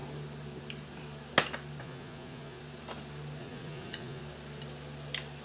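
A few sharp clicks and knocks of a glass bottle and tableware on a table, the loudest about one and a half seconds in, over a steady low hum.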